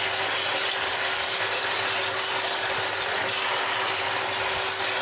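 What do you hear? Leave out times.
Shrimp curry sizzling and crackling in a wok as a spatula stirs and scrapes through it, with a steady hum underneath.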